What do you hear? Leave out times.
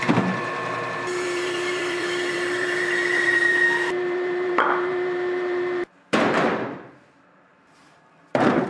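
A woodworking power tool running and cutting wood: a steady hum under a changing cutting noise.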